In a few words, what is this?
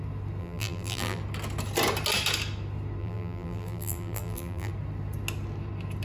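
coins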